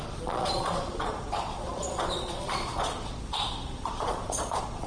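Table tennis rally: a celluloid ball clicking on the table and bats in an irregular run of sharp taps, about two to three a second, with more taps from neighbouring tables ringing in a large hall.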